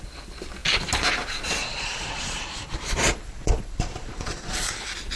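A page of a large hardcover picture book being turned: paper sliding and rustling, with a soft knock about a second in and a louder one past halfway. After that, fingertips brush over the paper.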